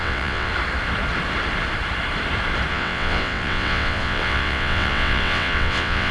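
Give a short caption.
Wind rumbling on an action camera's microphone and water rushing under a kiteboard as it rides across choppy sea.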